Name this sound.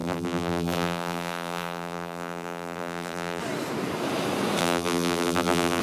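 ocean waves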